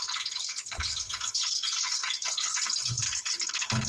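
Cooking oil (ghee) heating in an aluminium pot, with a steady crackling sizzle. A few dull knocks from the spoon or pot come about a second in, about three seconds in and near the end.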